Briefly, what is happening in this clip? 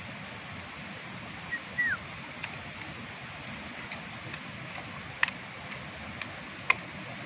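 Steady rushing outdoor background noise.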